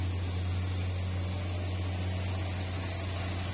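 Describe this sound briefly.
A loaded Mitsubishi L300 pickup's engine pulling slowly up a steep hairpin, a steady low drone that slowly fades a little.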